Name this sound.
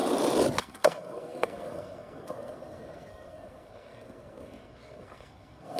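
skateboard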